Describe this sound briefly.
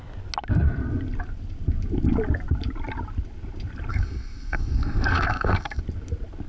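Water gurgling and rumbling against an underwater camera housing, with many irregular sharp clicks and knocks as a freediver moves through the water and handles a speared fish.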